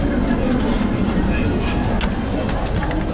tokyo, airport, passport control
at the passport control gate after arriving at the airport - fingerprint computer and some background sounds
international city maps - topographic field recordings and social ambiences